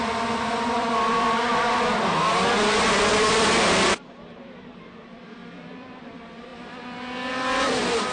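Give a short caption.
A pack of race kart engines revving on the starting grid and rising in pitch as the karts pull away together.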